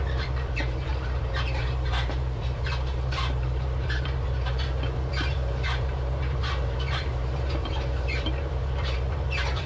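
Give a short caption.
New Idea side-delivery bar rake being pulled through hay.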